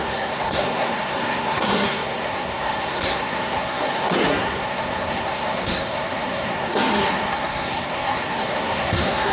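Trumpf TruLaser Tube 5000 tube laser cutter's roller supports in the loading table being raised and lowered over a steady machine hum. The actuators clack and clunk about every second, alternating a short sharp clack with a longer, duller clunk.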